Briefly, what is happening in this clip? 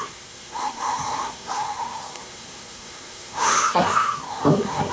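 A few soft, held whistled notes stepping between two or three pitches, like someone idly whistling a slow tune.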